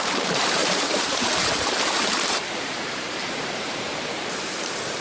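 Fast-flowing river rapids rushing in a steady wash of water noise, which drops to a softer level about two and a half seconds in.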